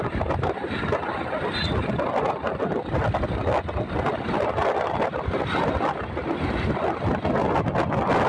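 Heavy wind buffeting the microphone of a moving motorcycle, with engine and road noise beneath.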